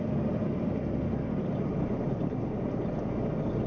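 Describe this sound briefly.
Neoplan N 4416 Centroliner city bus heard from inside while driving: steady engine and rolling noise, with a few faint clicks.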